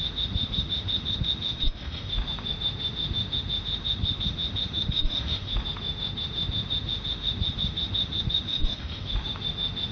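An insect calling with a steady, high, pulsing trill of about six pulses a second, over a low rumble. Three sudden loud thumps come about one and a half, five and eight and a half seconds in.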